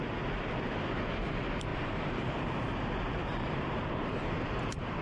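Steady rushing of river water over rocks, with two brief clicks about one and a half and four and a half seconds in.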